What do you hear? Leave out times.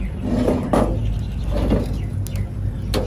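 A metal spoon clinking and scraping against a stainless steel bowl as shredded salad is tossed, in irregular taps that are loudest and most frequent in the first two-thirds.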